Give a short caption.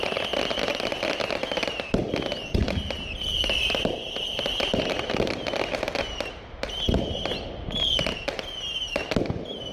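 Aerial fireworks going off in a dense barrage.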